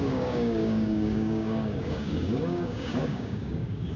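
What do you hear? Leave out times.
Several motorcycle engines running together at close range while one is revved.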